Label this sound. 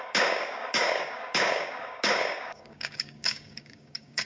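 strikes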